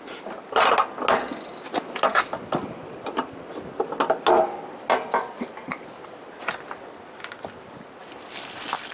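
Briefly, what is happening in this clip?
A door being unlocked and opened.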